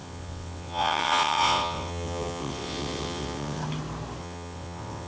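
A man's deep breathing: a loud, breathy exhale through the mouth about half a second in, then a low steady hum, and another loud breath starting at the very end.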